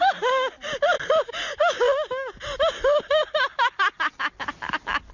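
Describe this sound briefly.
A person's high-pitched voice.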